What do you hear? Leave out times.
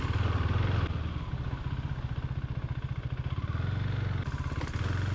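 Motorcycle engine running while the bike is ridden, its note rising and falling with the throttle, with steady wind and road noise.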